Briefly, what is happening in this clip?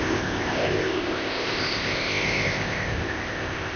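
City street traffic.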